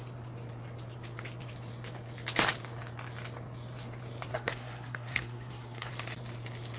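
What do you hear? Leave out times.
Thin plastic pouch of basil pesto crinkling and crackling as it is handled and squeezed out.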